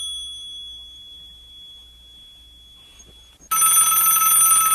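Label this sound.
telephone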